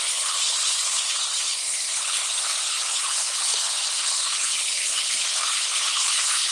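Pointed gourds (potol) frying in hot mustard oil in a kadai, a steady, even sizzle.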